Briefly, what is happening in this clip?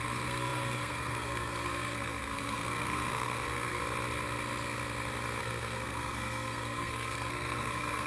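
Paramotor engine and propeller running steadily in flight, heard from the pilot's harness, its pitch wavering slightly.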